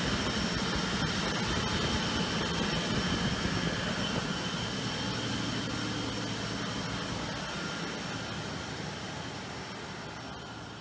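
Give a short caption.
Jenbacher J612 V12 natural-gas-fired CHP engine running at about 60% load.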